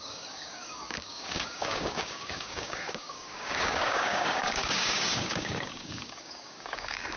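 Glass cracking and shattering, with many sharp clicks and a louder crackling crash about three and a half to four and a half seconds in.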